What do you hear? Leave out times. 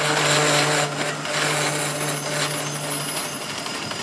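Machine-shop noise: metal-working lathes and machinery running steadily, with occasional sharp metal clanks and knocks as steel tubes are handled.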